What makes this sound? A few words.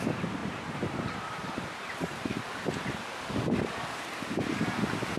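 wind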